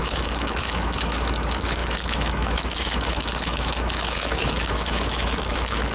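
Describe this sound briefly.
Clear plastic wrapper crinkling and crackling in irregular bursts as it is handled and pulled open to get a pin out.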